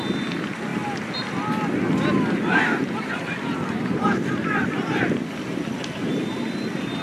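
Wind buffeting the microphone in a steady low rumble, with distant voices shouting across the field in two short spells.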